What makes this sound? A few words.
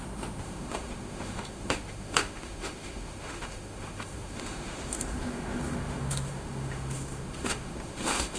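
chewing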